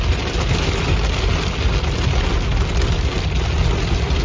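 Hail and heavy rain hitting a car's roof and windshield, heard from inside the cabin: a dense, steady clatter of many small impacts over a low rumble.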